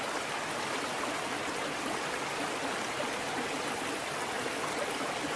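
Shallow rocky stream running over boulders: a steady, even rush of water.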